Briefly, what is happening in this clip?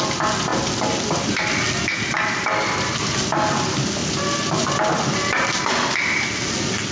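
Food sizzling on a hot teppanyaki griddle, overlaid by many sharp clacks in irregular clusters as two wooden pepper mills are spun, knocked together and tapped during a pepper-mill juggling routine.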